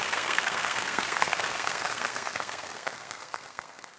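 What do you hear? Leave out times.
Crowd applauding.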